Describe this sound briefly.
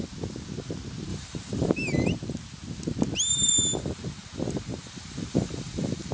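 Shepherd's whistle giving commands to a working sheepdog.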